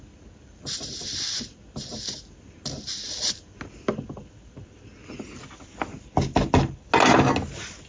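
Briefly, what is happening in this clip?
Light clicks and knocks of tools being handled.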